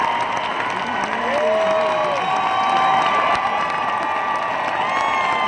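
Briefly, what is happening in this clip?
Large arena crowd cheering and applauding continuously, loud, with many high shouts, screams and whistles rising above the steady clapping.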